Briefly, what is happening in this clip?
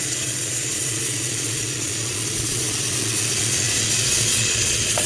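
Small electric motors and rotor blades of a toy remote-control helicopter whirring steadily at a high pitch.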